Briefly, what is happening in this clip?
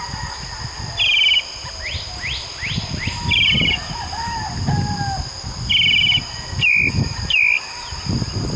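Northern mockingbird singing.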